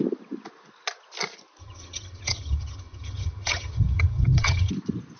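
Long-handled loppers cutting tree branches: a series of sharp snips and cracks of wood, about six in all, with a louder low thump and rustle of leaves about four seconds in.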